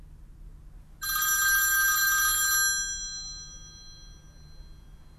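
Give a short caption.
Smartphone ringing with a bell-like ringtone.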